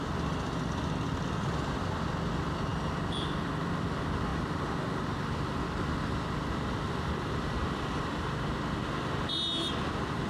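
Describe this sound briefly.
Steady engine and road rumble of a motorcycle heard from the rider's seat while riding in city traffic, with short vehicle horn beeps sounding several times.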